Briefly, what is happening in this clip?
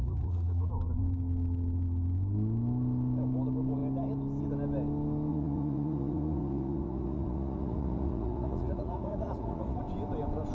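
Mercedes C250 Coupé's turbocharged four-cylinder engine under hard track driving. The revs climb.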